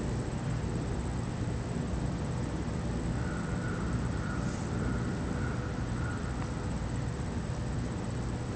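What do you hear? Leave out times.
Steady outdoor ambience picked up by a camera's built-in microphone: a low rumble and hiss with a faint high whine throughout. No autofocus motor noise is heard from the Sigma 14-24mm F2.8 DG DN lens during the focus pulls; its focus drive is basically silent.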